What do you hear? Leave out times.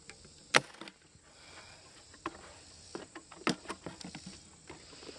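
Manual staple gun driving staples through stainless steel screen into a wooden beehive inner cover.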